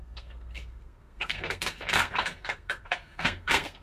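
Foil pack bag crinkling and crackling as it is handled, in a quick irregular run of crackles from about one and a half seconds in.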